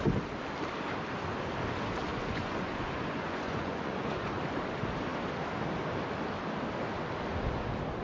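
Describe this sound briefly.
Rushing river water: a riffle of fast whitewater washing steadily around a drifting boat.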